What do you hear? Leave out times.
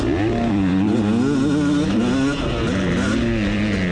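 Motocross bike engine heard from on board, its revs climbing and dropping over and over as the rider works the throttle and gears on the track.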